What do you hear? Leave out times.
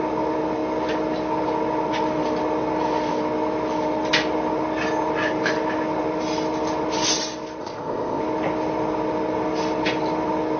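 Stick (arc) welding on a steel window grille: a steady machine hum under scattered short crackles and clicks.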